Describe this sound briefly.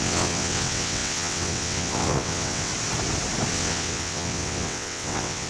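Heavy surf crashing and churning over shore rocks, mixed with strong wind buffeting the microphone: a steady, loud rush of noise with a low rumble underneath.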